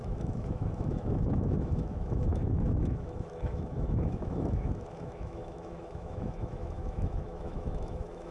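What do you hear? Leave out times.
Wind buffeting the microphone of a bicycle-mounted camera while riding, coming in uneven gusts, with a faint steady whine underneath.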